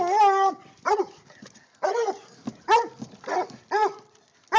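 Coonhounds, a Treeing Walker and a bluetick, baying at a caged raccoon: a long drawn-out bawl that ends just under a second in, then a string of short, sharp barks about every half second to a second.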